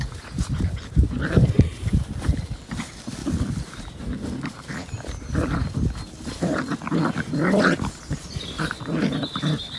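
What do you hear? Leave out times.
Small dog and puppies play-fighting, growling and yapping in short irregular bursts.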